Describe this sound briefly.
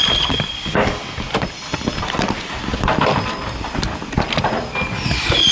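A curtainsider trailer's side-curtain strap buckles are being unhooked by hand, giving repeated metal clacks, knocks and rattles, with two short high squeaks.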